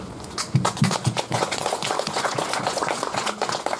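Audience applauding: irregular clapping that begins about half a second in and keeps going.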